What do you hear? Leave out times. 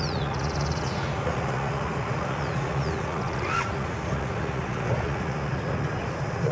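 Distant steam-hauled passenger train crossing a steel viaduct.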